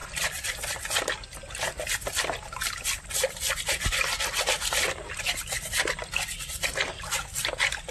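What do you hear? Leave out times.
Stiff plastic scrub brush scrubbing crab shells in a basin of water: fast rasping strokes, with water splashing and trickling as the crabs are dipped and lifted.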